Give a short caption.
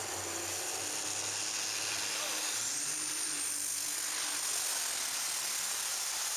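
Turbocharged diesel pulling tractor running at full throttle during a pull.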